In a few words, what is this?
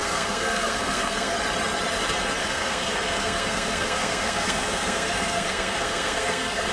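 machine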